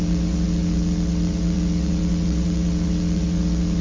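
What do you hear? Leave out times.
Steady electrical mains hum with a stack of overtones and faint hiss, unchanging.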